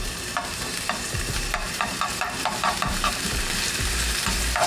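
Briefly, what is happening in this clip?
Minced garlic sizzling in hot oil in a nonstick frying pan, a steady hiss with scattered sharp ticks and taps.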